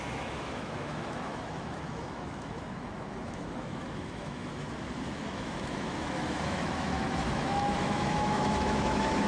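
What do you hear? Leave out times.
Tatra tram passing on street track amid city traffic.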